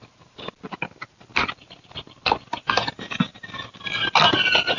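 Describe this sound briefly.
Cardboard perfume box and its paper insert being opened and handled: irregular rustles, scrapes and taps as the glass bottle is slid out.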